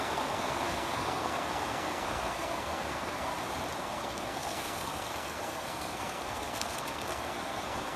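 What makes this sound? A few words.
rushing noise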